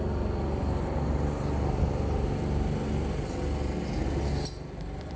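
Steady low mechanical drone, like a motor or engine running, that drops in level suddenly near the end.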